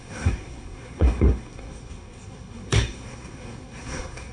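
Two soft thumps close together a little over a second in, then a single sharp click or tap about three seconds in: handling sounds of hands and a can in a small room.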